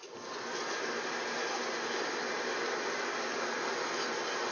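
Hair dryer used as the blower of a coal forge, coming up to speed over about the first second and then running steadily, forcing air through a vacuum cleaner hose into the burning coal. The result is a steady rushing noise with a faint motor whir.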